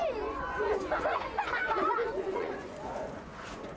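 Children's voices chattering over one another, no single clear voice, dying down somewhat near the end.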